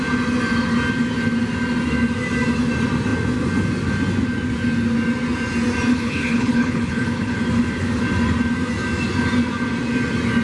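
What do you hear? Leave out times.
Double-stack intermodal freight cars rolling past at speed, a steady rumble of wheels on rail with continuous steady tones held over it throughout.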